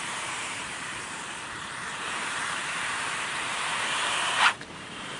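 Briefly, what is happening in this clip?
A snake hissing in long drawn-out breaths, swelling and fading.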